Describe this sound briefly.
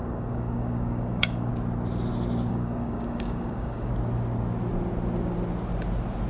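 Carrion crow feeding from a dish: scattered sharp beak taps and clicks as it pecks at the food. Short high chirps of small birds are heard now and then, over a steady low hum.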